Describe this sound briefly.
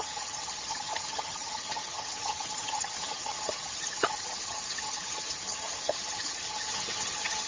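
Fish pieces frying in hot oil in a nonstick pan: a steady sizzle that starts suddenly as the fish goes in.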